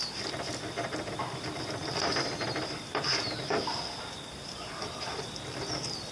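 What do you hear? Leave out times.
Stainless steel tongs clicking and tapping against each other and a wooden cutting board as cooked racks of baby back ribs are pulled apart.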